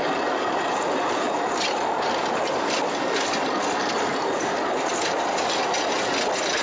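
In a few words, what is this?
steam train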